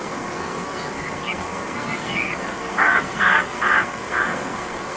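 Birds calling: faint scattered chirps of small birds, then a louder harsh call repeated four times, about two a second, around three seconds in, over a steady background hiss.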